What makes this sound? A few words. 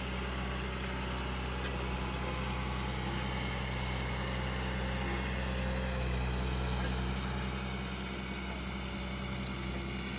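engine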